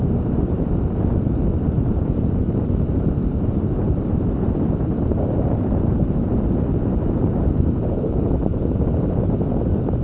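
Steady, loud wind rumble buffeting the camera microphone aboard a catamaran under sail.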